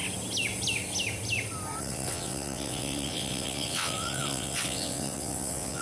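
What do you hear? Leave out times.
Birds calling.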